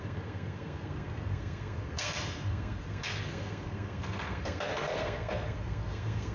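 A few sudden bumps and knocks, the loudest and longest about five seconds in, over a steady low hum.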